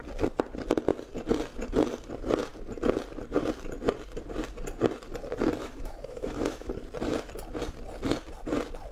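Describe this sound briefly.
Carbonated ice coated in matcha powder being bitten and chewed close to the microphone: a dense, rapid crunching that goes on throughout.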